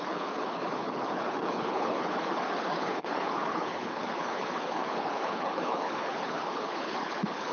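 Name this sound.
outdoor ambience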